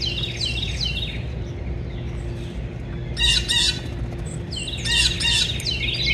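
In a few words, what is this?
bird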